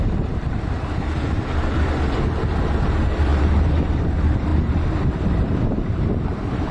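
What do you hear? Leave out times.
Scania V8 truck's engine running steadily on the move, a low drone under heavy wind and road noise.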